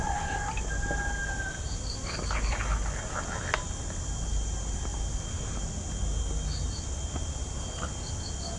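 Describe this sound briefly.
Insects chirping in quick groups of three or four high pulses over a steady high insect drone. Underneath, soft low puffs of breath as a man blows through a hollow wooden hand-drill spindle to coax its ember into the dry banana-leaf tinder.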